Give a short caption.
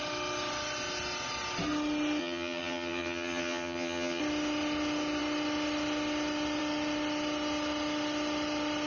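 Hydraulic power unit of a twin-chamber clothing baler running with a steady mechanical hum.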